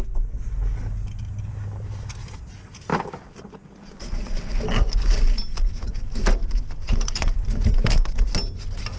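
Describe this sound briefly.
Hand tools working a bolt on a Ford Focus gearbox bellhousing: a socket on a long extension bar fitted and turned, with irregular metal clinks, clicks and scraping.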